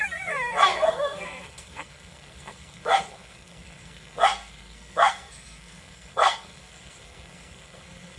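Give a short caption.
Young puppies whimpering and yelping in short, scattered cries.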